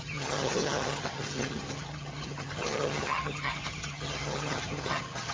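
Baby elephant splashing and wallowing in a shallow mud puddle: irregular sloshing and wet slaps of muddy water, strongest about half a second in and again around two and a half seconds in.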